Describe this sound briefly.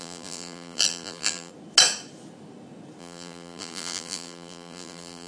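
Scattered light taps and clinks of a utensil against a dish.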